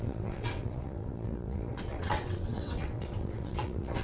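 Metal spoon clinking and scraping against a stainless steel mixing bowl and a frosting tub while frosting is scooped out: a few short clinks, the loudest a little past two seconds in, over a steady low hum.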